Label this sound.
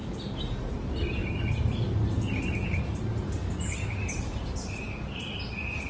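songbirds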